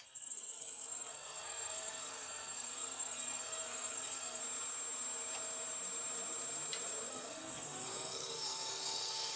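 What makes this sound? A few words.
wood lathe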